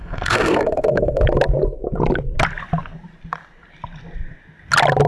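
Water splashing and gurgling against an action camera in a waterproof case as it goes into a river pool, muffled and rumbling while under the water. There is a loud splashing burst about half a second in and another near the end.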